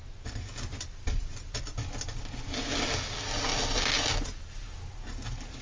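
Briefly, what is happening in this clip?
A chef's knife slicing down through a block of kinetic sand, stroke after stroke.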